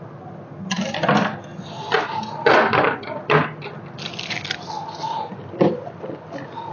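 Handling noises from three cake knives being set down on a wooden tabletop beside plastic wrapping: a run of clatters and rustles starting about half a second in, then a cardboard box being handled, with one sharp knock near the end.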